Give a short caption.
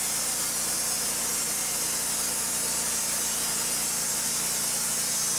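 Wood-Mizer portable band sawmill running, its engine under steady load as the band blade saws lengthwise through a large oak cant.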